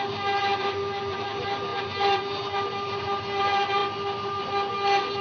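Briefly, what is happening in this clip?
CNC router spindle running with a steady high whine while its small carving bit cuts into a wood block, with irregular scratchy ticks of the cutting.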